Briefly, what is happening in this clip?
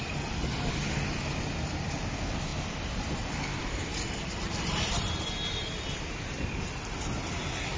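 Busy road traffic: the engines of buses, cars and motorbikes running past in a steady rumble.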